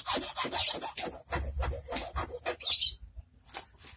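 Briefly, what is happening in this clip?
Small hand file rasping back and forth on the metal wire tip of an eel-fishing hook held in a clamp.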